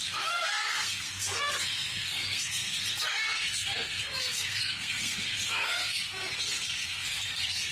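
A flock of caged budgerigars chattering: a dense, continuous high twittering with louder single calls standing out every second or so.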